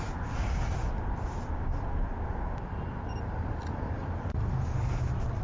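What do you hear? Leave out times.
Wind rumbling on the microphone, with traffic noise from the road beyond.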